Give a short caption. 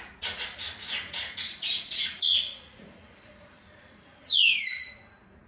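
African grey parrot calling.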